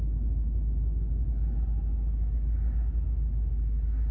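Fox-body Mustang's engine, exhaust and road noise heard from inside the cabin while driving: a loud, steady low rumble with no revving.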